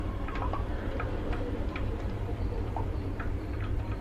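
Coconut milk dripping from a strainer of ground coconut into a steel vessel below: faint, irregular small ticks, a few each second, over a low steady hum.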